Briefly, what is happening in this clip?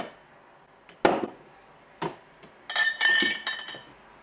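Glass bottles and jars being picked up and set down on a kitchen cupboard shelf: an irregular run of knocks and clinks, some with a short glassy ring.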